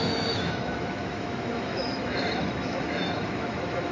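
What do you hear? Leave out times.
EKO full-electric servo press brake running, its servo-driven axes whining as they move.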